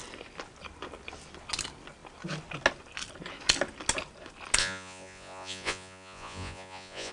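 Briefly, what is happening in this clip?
Close-miked eating: crisp bites into breaded fried chicken and chewing, many sharp irregular crunches.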